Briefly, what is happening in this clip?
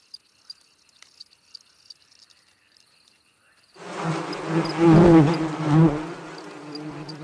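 Steady high insect-like chirping in rapid regular pulses.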